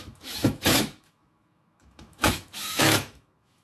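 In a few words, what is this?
drill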